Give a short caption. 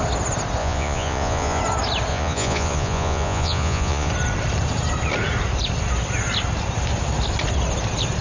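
Outdoor countryside ambience: small birds chirping in short calls over a steady high buzz and a steady low rumble.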